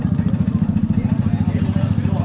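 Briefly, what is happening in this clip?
Two-stroke scooter engine idling steadily close by.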